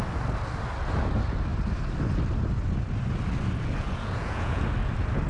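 Wind buffeting the microphone at the shore: a steady low rumble.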